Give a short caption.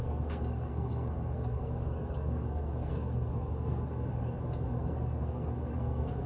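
SMC D4W36 36-inch ceiling fan running steadily, its 12-pole motor on new bearings: a low motor hum with the rush of air from the blades, and a few faint ticks.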